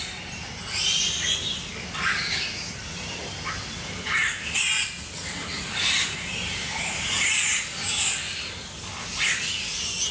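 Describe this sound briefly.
Suckling piglets squealing in short high-pitched calls, many in irregular succession, over a steady low hum.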